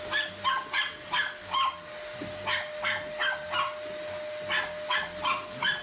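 A puppy yapping at a running Dyson upright vacuum cleaner: quick high barks about three a second, with a short pause midway, over the vacuum's steady motor whine.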